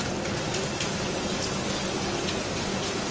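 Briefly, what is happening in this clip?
Small cumin papri crackers deep-frying in hot oil in a steel karahi over a high gas flame: a steady sizzle.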